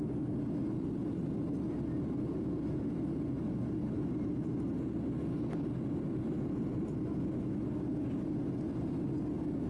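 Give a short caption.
Boeing 757 jet engines and rushing airflow, heard from inside the passenger cabin as a steady, low roar at climb power during the climb-out after takeoff.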